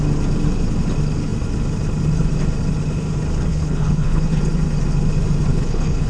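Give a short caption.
Outboard motor running steadily at trolling speed, a constant low hum.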